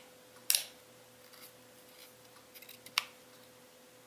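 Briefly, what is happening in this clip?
A few short clicks and crackles from handling a card bobbin of silk stringing thread while the thread is unwound from it.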